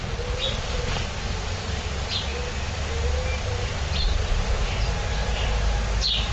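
Small garden songbirds at feeders giving short, high chirps, scattered irregularly, about eight in all. Under them runs a low rumble that grows from about halfway through.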